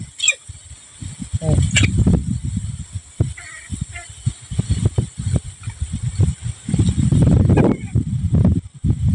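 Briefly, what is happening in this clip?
Microphone buffeting.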